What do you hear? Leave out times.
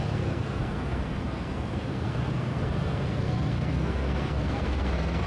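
Steady low rumble with a hiss over it: outdoor background noise picked up by the camera's microphone, with no distinct event.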